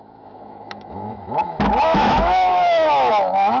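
Rally buggy's engine revving hard as it slides past close by on loose dirt. It grows louder until about two seconds in, then stays very loud with dirt and gravel spraying. The engine note dips and climbs again near the end.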